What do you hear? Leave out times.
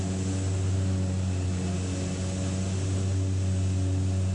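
Beechcraft 99's twin Pratt & Whitney PT6A turboprop engines and propellers droning steadily on final approach, heard from inside the cabin: a deep propeller hum over a turbine and airflow hiss, wavering slowly in places.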